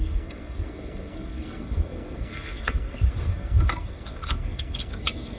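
A few scattered metallic clicks and taps from a ratcheting combination wrench on a rocker-arm adjuster locknut, loosened during a valve-clearance adjustment on the valve gear of a Peugeot TU petrol engine, over a low rumble.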